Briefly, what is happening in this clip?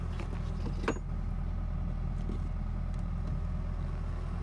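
An engine running steadily.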